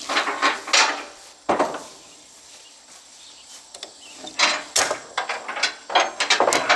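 Ratchet tie-down strap on a log trailer being released: metallic clicks and rattles of the ratchet and hooks in two bursts, with a single knock in between.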